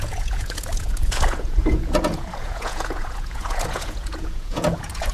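Handling noise in a small boat: a string of irregular knocks and rustles with some water splashing, over a steady low rumble.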